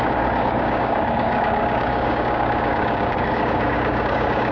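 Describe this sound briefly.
Tractor engine running steadily.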